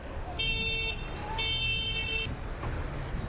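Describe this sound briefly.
A vehicle horn honking repeatedly in traffic.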